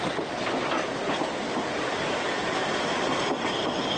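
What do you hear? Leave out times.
A narrow-gauge steam train headed by the Ffestiniog Railway locomotive Prince runs slowly past close by. Wheels rattle and click over the rail joints and the locomotives work as the noise builds to a steady loud racket.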